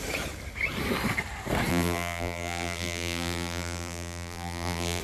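Brushless electric motors of radio-controlled monster trucks whining in short bursts of throttle as the trucks drive across grass, with a few brief rising whines in the first couple of seconds.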